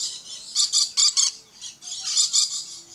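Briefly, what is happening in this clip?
Red-collared lorikeet calling.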